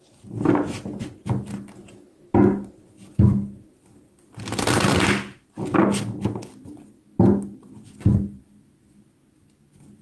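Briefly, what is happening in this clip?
A deck of tarot cards being shuffled by hand.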